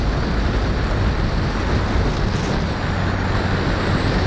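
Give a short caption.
Car engine idling quietly.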